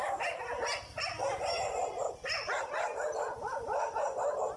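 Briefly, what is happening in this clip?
Dogs barking repeatedly in quick runs, with brief pauses between them.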